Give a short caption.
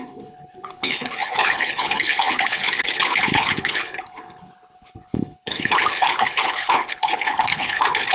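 A spoon stirring sugar into milk in a metal pot, scraping and clinking quickly and continuously against the bottom and sides to dissolve the sugar.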